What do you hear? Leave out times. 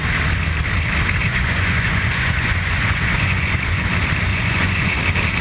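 Sport motorcycle riding at steady road speed: a constant rush of wind buffeting the microphone, with the bike's engine and tyre noise underneath.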